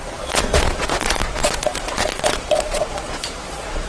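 Microphone stand being handled and repositioned: a string of irregular clicks and knocks picked up through the microphone.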